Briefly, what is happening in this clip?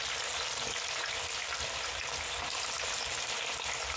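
Spice-coated fish pieces deep-frying in hot oil, a steady crackling sizzle that keeps going as more pieces are slipped into the pan.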